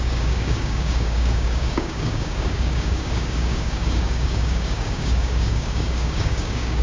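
Stainless-steel massage plate, a Graston-style scraping tool, scraping over the bare skin of the shin in quick, evenly repeated short strokes.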